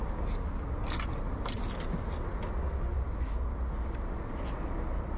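Boat engine running steadily with a low rumble, with a few short clicks and knocks from fishing gear being handled.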